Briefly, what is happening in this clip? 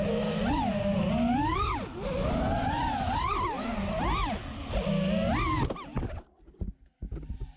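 FPV quadcopter's brushless motors (T-Motor Black Bird V2 1950kv on 6S) whining under changing throttle, the pitch swooping up and down again and again.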